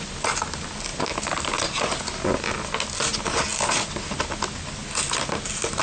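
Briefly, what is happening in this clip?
A snack kit's box and plastic packaging being torn open and crinkled by hand: irregular ripping and crackling with sharp snaps.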